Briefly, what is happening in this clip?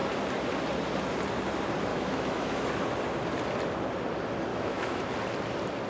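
Rough ocean waves and churning water, with boat engines running steadily underneath.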